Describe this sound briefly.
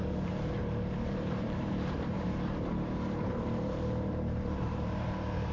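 Solo Skiff's small outboard motor running steadily at trolling speed, with water splashing along the hull.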